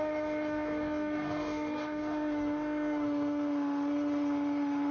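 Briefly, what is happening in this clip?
Milwaukee M18 cordless transfer pump running steadily with a constant motor hum while it pumps water out through its hose, with water spraying from the outlet.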